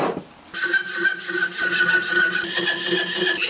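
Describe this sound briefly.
Hand filing and rubbing of a small brass part.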